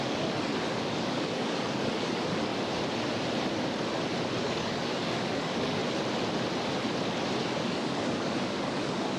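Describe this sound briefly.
Whitewater creek rapids rushing steadily: a loud, even noise of churning water with no breaks.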